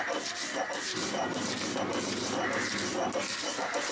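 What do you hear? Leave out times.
Stone roller rubbing back and forth on an ammikkallu, a flat grinding stone, grinding coconut with turmeric and chili powder into a wet curry paste: a gritty scraping in repeated strokes.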